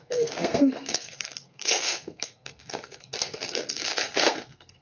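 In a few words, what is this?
card wrapper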